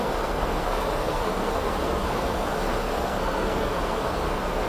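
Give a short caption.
Steady rushing noise inside the flight deck of an Airbus A300-600 in cruise flight. It holds at one even level throughout.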